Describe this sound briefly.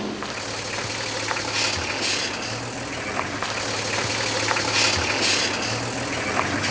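A four-wheel-drive SUV driving along a dirt track.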